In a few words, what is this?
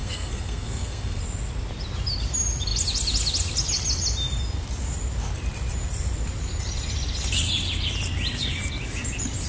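birds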